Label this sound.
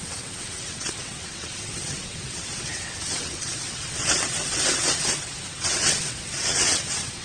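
plastic bag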